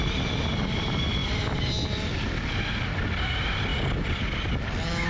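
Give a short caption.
Radio-controlled cars running hard over rough ground.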